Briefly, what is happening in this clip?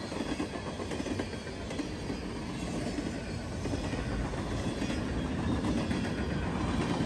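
Freight cars of a manifest train (tank cars, covered hoppers, flatcars and boxcars) rolling past: a steady rumble of steel wheels on rail with clickety-clack as the wheels cross rail joints.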